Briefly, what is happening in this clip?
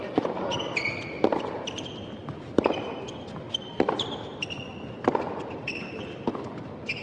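Long tennis rally on an indoor hard court.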